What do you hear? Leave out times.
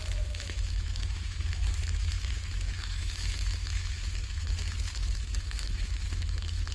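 Field rat meat sizzling on a wire grill over a charcoal pit, with scattered crackles and pops.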